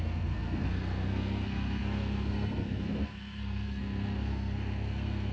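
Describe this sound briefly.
CFMOTO 1000cc motorcycle engine running at low, fairly steady revs while riding over rough dirt, with a steady rushing noise of wind and tyres.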